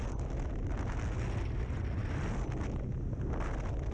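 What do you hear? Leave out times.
Airflow of paraglider flight buffeting the camera's microphone: a loud, steady wind rush, strongest in the low rumble, with small dips now and then.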